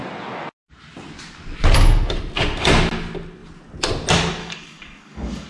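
A front door being handled: several sharp clunks and bangs of the door, handle and latch, the loudest about one and a half seconds in.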